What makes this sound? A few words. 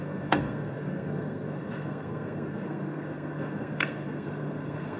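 snooker balls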